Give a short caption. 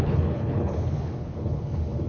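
A loud rumble that starts suddenly and slowly fades away.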